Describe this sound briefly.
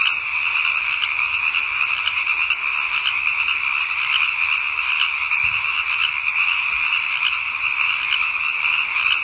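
A dense, steady chorus of many frogs calling at once, their rapid overlapping pulses forming one unbroken wall of sound.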